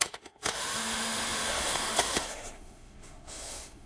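A small electric motor whirs steadily for about two seconds with a low hum. It starts after a few clicks and stops with a click, and a fainter rush of noise follows near the end.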